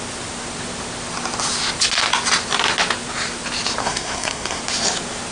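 A page of a hardcover picture book being turned: paper rustling and crinkling for a few seconds, loudest around the middle, after a light click shortly after the start.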